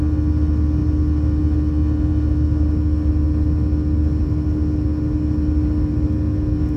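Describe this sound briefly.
Boeing 737-800's CFM56 turbofan engines heard from inside the passenger cabin: a steady drone with one strong humming tone over a low rumble, unchanging in pitch and level.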